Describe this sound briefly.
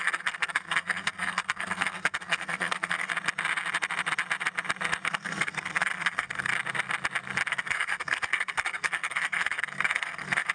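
Steady buzz of a small camera drone's electric motors and propellers, heard from the camera it carries, with a low hum that wavers slightly in pitch as it flies.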